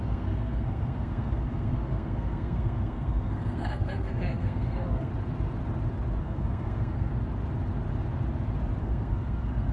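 Steady low rumble of a car heard from inside its cabin, the engine and road drone even throughout. A brief snatch of a voice comes about three and a half seconds in.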